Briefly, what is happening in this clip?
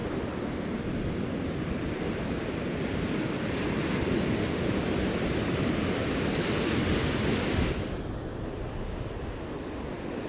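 Surf washing in over the sand, mixed with wind buffeting the microphone: a dense, steady rush of noise.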